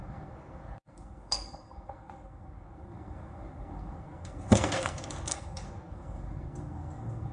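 Kitchenware handled by hand: a single light clink about one and a half seconds in, then a quick run of metallic clicks and rattles a little past halfway, the loudest sound, as the stainless steel folding steamer basket is picked up.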